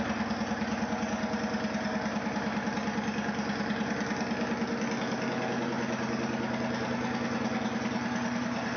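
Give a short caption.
2006 Kawasaki Vulcan 900 Classic's V-twin engine, through aftermarket Cobra exhaust pipes, just fired up.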